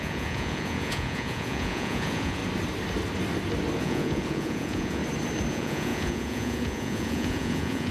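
Passenger train running past along the station platform: a steady, loud noise of wheels on the rails, with one brief click about a second in.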